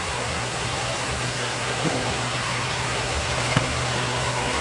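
Steady low hum of the GMC Sierra's 5.3 L Vortec V8 idling, with a couple of light clicks as a door is opened, about two seconds and nearly four seconds in.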